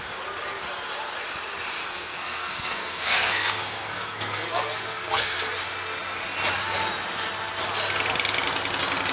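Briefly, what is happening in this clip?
Radio-controlled off-road cars running on a dirt track, their motors rising and falling as they accelerate and brake.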